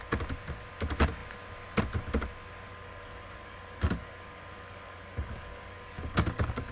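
Computer keyboard keys typed in short irregular bursts of clicks, with pauses between words, over a steady electrical hum.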